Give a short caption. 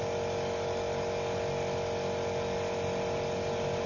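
Small handheld electric rotary tool running at a steady speed with an even, unchanging whine while working on a resin figure.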